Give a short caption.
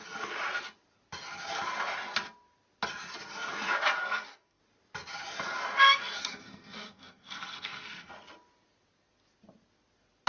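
Steel spoon scraping around the inside of a metal melting pot, stirring and skimming melting lead-free white metal, in repeated rasping strokes with short pauses.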